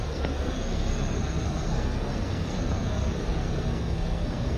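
Steady city street traffic: a continuous rumble of vehicle engines and tyres, with a low engine hum underneath.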